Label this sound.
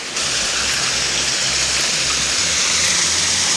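waterfall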